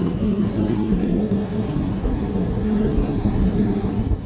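Motorcycle engine running at a steady pitch while riding, with the whole sound dropping briefly near the end.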